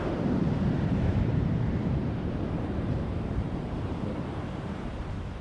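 Surf washing up a sandy beach, mixed with wind blowing across the microphone; the rush swells about a second in and then holds steady.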